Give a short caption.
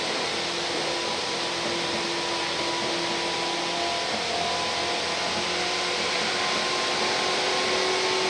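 Tokyu 8500 series electric train running, heard inside the passenger car.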